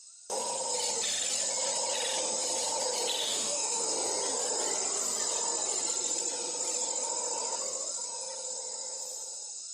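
A steady, high chorus of insects with chirping calls, cutting in suddenly about half a second in and slowly fading out.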